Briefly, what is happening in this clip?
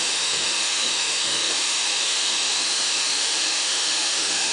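Electric hand mixer running steadily, its beaters whipping heavy cream in a stainless steel bowl while the cream begins to thicken toward soft peaks.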